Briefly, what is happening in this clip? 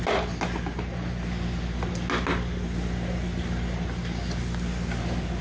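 Sharp knocks on a plastic high-chair tray.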